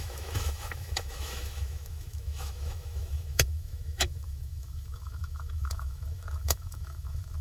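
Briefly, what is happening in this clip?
Wood fire crackling in a stone fireplace.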